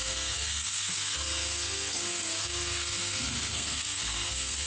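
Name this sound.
frying vegetables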